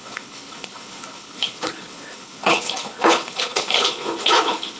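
A toddler laughing in several short bursts, starting about halfway through.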